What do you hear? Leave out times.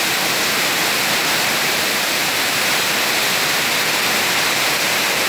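Heavy rain falling on a paved street, a steady, even hiss without letup.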